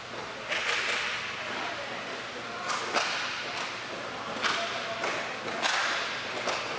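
Inline hockey sticks clacking on the puck and the plastic tile floor, about ten sharp cracks at irregular intervals over a steady background of rink noise.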